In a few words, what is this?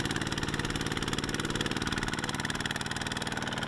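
tractor engine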